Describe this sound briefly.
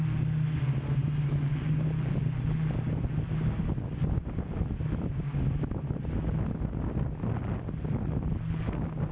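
Hexacopter's brushless motors and propellers humming steadily as the aircraft lifts off and climbs, heard from the camera mounted on it.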